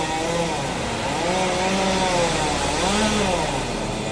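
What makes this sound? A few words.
chainsaw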